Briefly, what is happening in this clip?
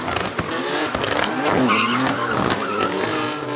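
Drift car's engine revving up and down over and over under hard throttle, with the tyres squealing through a slide.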